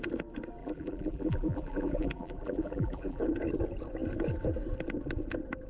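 Underwater sound picked up by a submerged camera: gurgling water movement with scattered sharp clicks and many short, low, downward-sliding whooshes as free divers swim and work the fishing net.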